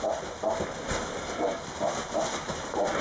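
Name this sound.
pig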